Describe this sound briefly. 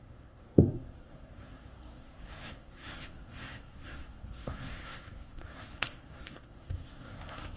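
Silicone spatula mixing sugar into cream cheese in a glass bowl.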